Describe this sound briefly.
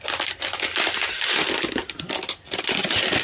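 Plastic wrapping crinkling as it is handled and pulled open, a dense run of irregular crackles.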